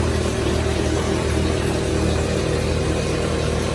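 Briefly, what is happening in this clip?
Steady low mechanical hum of running aquarium pump and filtration equipment, with a few held tones and no change throughout.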